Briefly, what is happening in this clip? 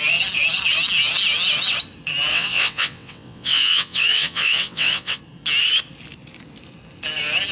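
Electric nail drill with a ceramic bit running on the fast setting under acrylic nail tips.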